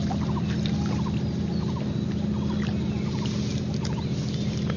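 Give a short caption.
Scattered short bird calls over a steady low hum.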